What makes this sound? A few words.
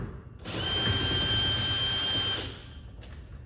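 cordless drill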